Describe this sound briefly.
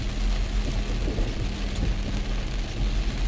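Steady low rumble and hum of a Toyota car's engine and tyres, heard from inside the cabin as it drives through floodwater, with heavy rain falling on the car.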